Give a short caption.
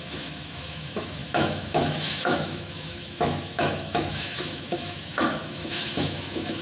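Steel ladle scraping and knocking against a stainless steel kadai while stirring onion and spice masala paste as it fries, over a steady sizzle of the oil.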